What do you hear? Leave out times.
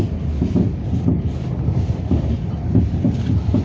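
Passenger train running at speed, heard from inside the carriage: a steady low rumble and hiss with irregular clicks and knocks from the wheels on the track.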